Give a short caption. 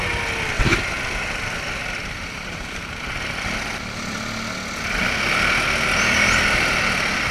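Off-road buggy engine running as the buggy drives over a dirt track.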